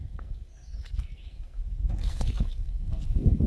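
Low rumble and rustling from the camera being moved about in a small boat, with scattered light knocks and clicks; it gets louder and busier over the last second and a half.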